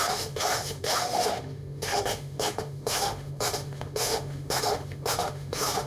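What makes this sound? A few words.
spatula stirring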